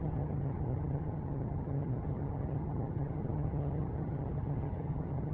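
Steady road and engine noise of a car driving at highway speed, heard from inside the cabin: a constant low rumble with no breaks.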